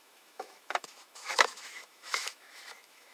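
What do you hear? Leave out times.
Handling noise as the phone camera is moved.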